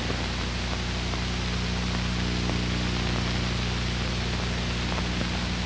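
Steady low electrical hum under a wash of hiss, the background noise of an old film soundtrack, with no other clear sound.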